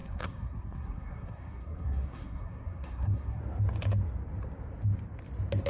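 Adult Lycan Shepherd chewing a frozen whole raw golden pompano, the fish and its bones crunching with irregular sharp cracks every second or two.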